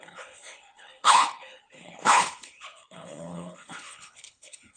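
Pug barking twice, two short, sharp barks about a second apart.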